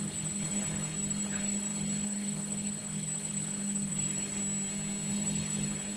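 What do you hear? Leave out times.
Quadcopter drone's propellers and motors humming steadily in flight, with a thin high steady whine above the hum.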